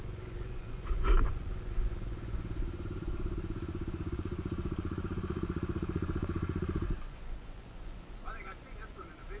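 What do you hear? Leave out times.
Dirt bike engine running under throttle along a rough trail, with several sharp knocks and clatters as the bike hits bumps.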